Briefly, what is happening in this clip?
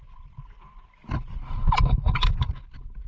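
Small boat under way at sea: a steady hum and low rumble.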